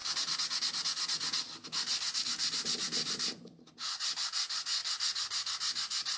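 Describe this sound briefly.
A small wooden marking-gauge part is rubbed by hand, face-down on a sheet of sandpaper laid flat, sanding its face.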